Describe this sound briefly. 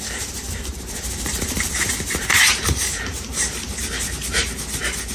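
Shiba Inu licking and grooming its fur, its tongue rasping steadily over its coat.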